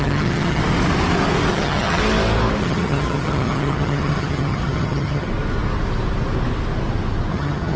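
Road traffic going past a stoplight: a steady rumble and hiss of engines and tyres, with one vehicle passing louder about one and a half seconds in.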